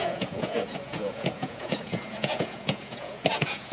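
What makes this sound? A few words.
horse hooves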